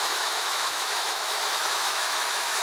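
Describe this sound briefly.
Several tinplate electric toy trains running at once on three-rail track, making a steady, even running noise that does not change.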